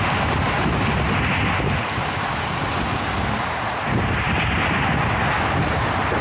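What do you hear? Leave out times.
Heavy rain pouring down in a strong, gusting wind, with the wind buffeting the microphone in low rumbling gusts.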